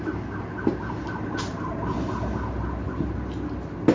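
A few sharp clinks about four seconds in as a small ceramic bowl is picked up from the table, over a faint steady high tone in the background.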